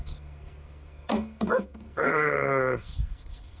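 A dog barking: two short barks a little over a second in, then one longer call that falls in pitch.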